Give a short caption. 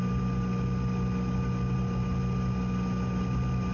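Cabin noise of a Bombardier CRJ-900LR taxiing, its rear-mounted General Electric CF34 turbofans running at taxi idle: a steady low drone with a thin, steady whine above it.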